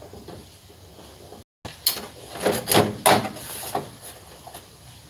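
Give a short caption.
Handling noise close to the microphone.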